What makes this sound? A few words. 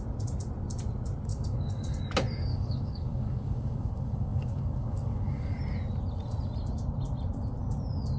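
ambient noise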